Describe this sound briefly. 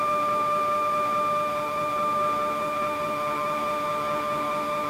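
Motorized camera slider's motor whining.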